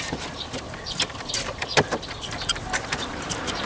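Scattered light clicks and taps of charcoal briquettes being set down with metal tongs: glowing coals being laid at the start of a minion ring of unlit briquettes in a kettle grill.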